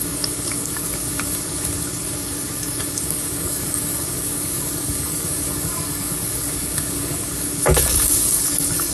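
Batter-coated boiled egg halves (egg bonda) deep-frying in a pan of oil: a steady bubbling sizzle with small crackles. A sudden louder burst of noise comes about seven and a half seconds in.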